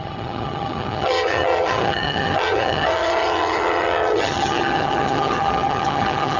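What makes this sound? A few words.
freight train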